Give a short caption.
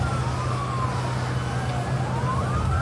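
Several faint emergency-vehicle sirens wailing together, their rising and falling tones overlapping, over a steady low hum.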